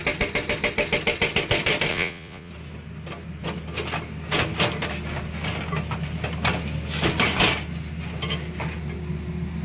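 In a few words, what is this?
hydraulic breaker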